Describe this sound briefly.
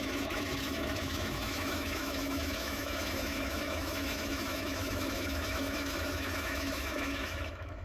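American Standard Madera toilet flushing.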